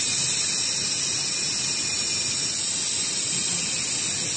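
Steady high-pitched hiss of an insect chorus, holding level without pause.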